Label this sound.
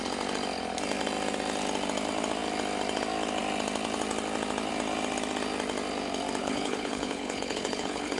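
chainsaw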